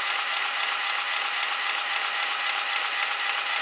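An electric drill runs steadily, turning the crankshaft of a 3.5 hp Briggs & Stratton flathead mower engine with its cylinder head off. The piston and valves are spun at about a low idle speed.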